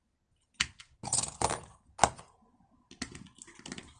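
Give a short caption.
A few light clicks, a quiet stretch.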